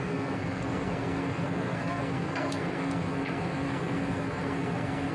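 Mobile crane's diesel engine running steadily under load during a steel truss lift, with a few short knocks near the middle.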